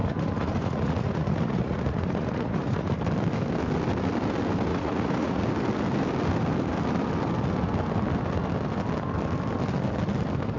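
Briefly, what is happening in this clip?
Fireworks display: a dense, continuous barrage of shell bursts, bangs and crackling.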